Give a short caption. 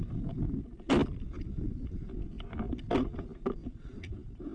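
Scattered airsoft gun shots.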